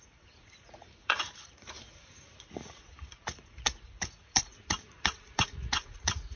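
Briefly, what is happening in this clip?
Brass pestle pounding garlic cloves in a wooden mortar.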